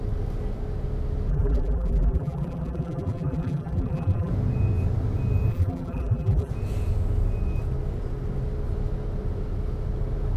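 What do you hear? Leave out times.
City bus engine running at low speed, heard from inside the cabin as a steady low rumble while the bus creeps forward and waits in traffic.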